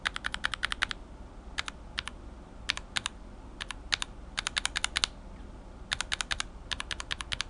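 Lubed linear mechanical keyboard switches (Cherry retooled bottom housings, Revo White stems and springs, Tribosys 3204 lube) pressed in quick runs of several keystrokes, with short pauses between the runs.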